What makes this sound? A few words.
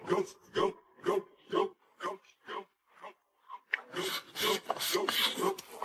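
chewing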